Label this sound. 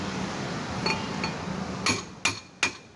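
hammer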